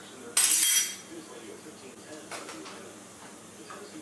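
A metal spoon scraped once across the rim of a small can, a short rasp about half a second in, followed later by faint light clinks of the spoon and can.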